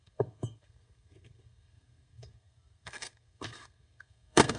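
A cardboard parcel being handled and opened on a workbench: two sharp knocks about half a second in, then rustling, scraping cardboard and packaging, loudest just before the end.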